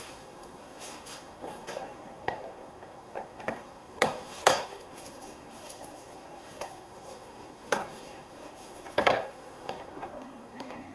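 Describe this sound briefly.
Scattered clicks and taps of a screwdriver and gloved hands working at a jet-ski's handlebar by the throttle housing.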